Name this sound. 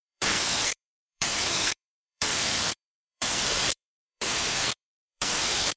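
static noise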